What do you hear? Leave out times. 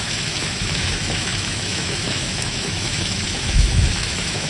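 Heavy rain falling steadily on a stone-paved street.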